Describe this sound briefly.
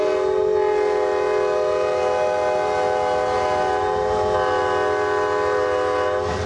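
Horn of an Amtrak P42DC diesel locomotive leading a passing passenger train, a multi-note chord.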